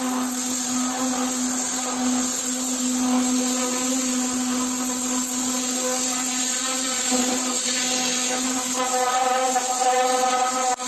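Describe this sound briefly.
Tornador air-powered cleaning gun running, blowing cleaning chemical out with compressed air through its whirling nozzle tube.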